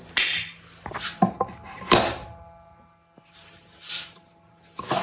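A wooden bearing block being handled on a steel shaft: three sharp wooden knocks in the first two and a half seconds, the third the loudest, with short brushing and rubbing handling noises in between and again near the end.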